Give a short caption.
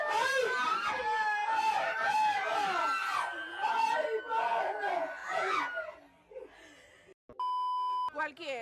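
A group of women screaming, shrieking and laughing over one another in excitement.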